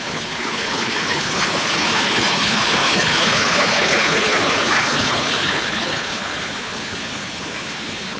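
A vehicle passing by: a rushing road noise that swells to a peak about three and a half seconds in and then fades away.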